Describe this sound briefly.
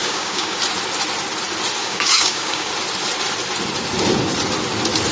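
Kitchen knife slicing a piece of fresh ginger on a cutting board.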